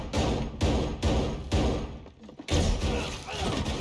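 Gunfire from a film shootout: a series of loud gunshots with echoing tails, about five in the first two seconds, then denser, heavier firing from about two and a half seconds in.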